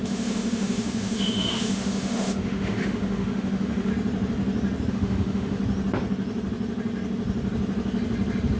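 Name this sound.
spray gun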